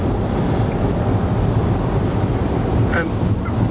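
Steady road and wind noise inside the cabin of a BMW i3 electric car at motorway speed, mostly a low tyre rumble with no engine sound.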